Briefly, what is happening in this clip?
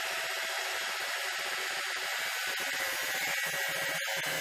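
Corded angle grinder running its disc into square steel tubing.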